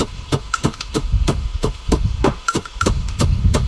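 Stone pestle pounding dry grains in a heavy stone mortar, a quick regular beat of about four to five strokes a second, each a dull thud with a gritty knock.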